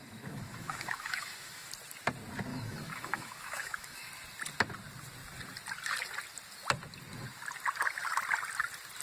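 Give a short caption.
Kayak paddles dipping into and pulling through calm river water.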